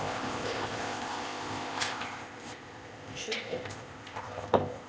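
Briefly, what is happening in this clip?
Single-disc floor machine buffing oil into oak parquet with a rag under its pad, running with a steady hum.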